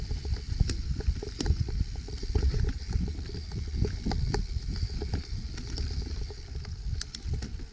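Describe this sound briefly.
Evil Insurgent full-suspension mountain bike running down a rough trail: steady tyre and wind rumble with many quick clicks and rattles from the bike and ground.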